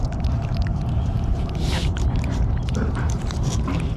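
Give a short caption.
Cats licking and smacking at a lickable paste treat from a squeeze tube, a run of small wet clicks over a steady low rumble.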